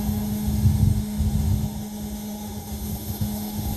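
Steady hum from the electric paddlewheel aerators running in a shrimp pond, over an uneven low rumble.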